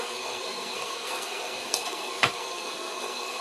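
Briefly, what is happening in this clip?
Electric kettle heating water.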